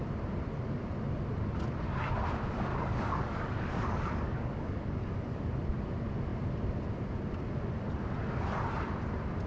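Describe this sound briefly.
Steady low outdoor rumble.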